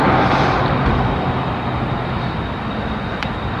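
Road traffic noise, a vehicle's sound fading away steadily, with one light click about three and a half seconds in.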